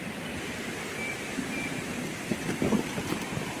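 Steady rush of river water running, with a couple of faint short high chirps in the first half and a few soft low knocks near the end.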